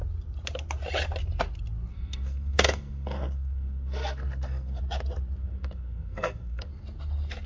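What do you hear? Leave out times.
Handling noise from small tools and parts: scattered clicks and taps.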